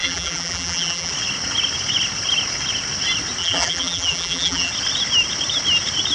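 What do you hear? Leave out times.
Countryside ambience over a rice paddy: a steady high-pitched chorus of insects.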